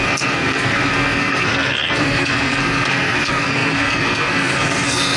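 Cat Challenger 535B tractor engine running steadily under load, heard inside the cab, with a few light clicks.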